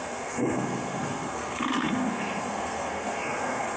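Indistinct, off-microphone voice of a woman in the audience asking a question, faint under a steady hiss, with two short louder sounds about half a second in and at two seconds.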